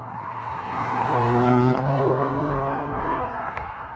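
Alfa Romeo Giulia Quadrifoglio, with its 2.9-litre twin-turbo V6, driving past: road and engine noise build to a peak about one and a half seconds in, then the engine note drops in pitch as the car goes by and fades away. The exhaust note is subdued, which the driver suspects is because later cars had their exhausts muted.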